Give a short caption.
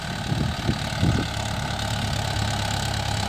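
Tractor diesel engine running steadily as it pulls a cultivator through a field, with irregular low thumps and gusts of wind buffeting the microphone.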